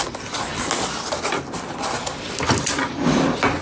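Cardboard and craft supplies being handled on a tabletop: a few light clicks and soft rustling and scraping, the sharpest click about two and a half seconds in.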